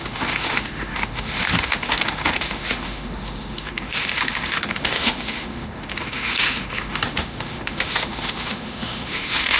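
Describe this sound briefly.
Lined notebook pages being turned by hand.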